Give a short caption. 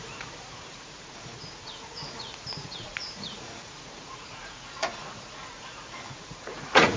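Scattered clicks and knocks of hands fitting an amber rotating beacon to a tractor's cab roof.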